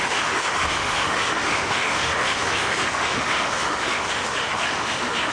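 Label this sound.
applause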